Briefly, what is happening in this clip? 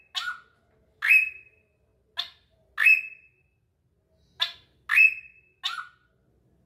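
A caged drongo calling in a series of about a dozen short, sharp notes, each starting suddenly and ending in a brief clear tone, some dipping in pitch.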